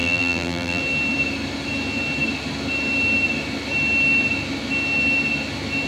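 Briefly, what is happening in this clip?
Steady mechanical hum with a high-pitched tone pulsing on and off at an even rate, the level swelling and dipping in a regular rhythm.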